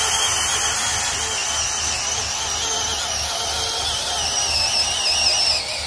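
Electric motors of a remote-controlled Lego Technic John Deere 8R tractor model whining with a high, wavering pitch as it drives, slowly getting quieter, then cutting off suddenly near the end.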